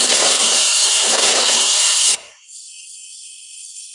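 Sawmill band saw running, a loud hissing noise that cuts off suddenly about two and a half seconds in, leaving only a faint hiss.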